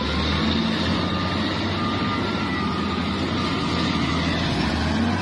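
Heavy diesel engines of XGMA wheel loaders running, a steady low rumble under a dense wash of noise.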